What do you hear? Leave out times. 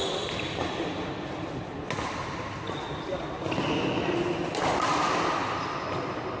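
Badminton rackets striking a shuttlecock in a fast rally.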